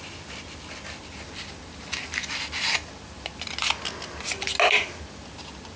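Cardboard matchbox tray being slid open and handled: soft scrapes and rubbing of card on card, with a louder scuff about four and a half seconds in.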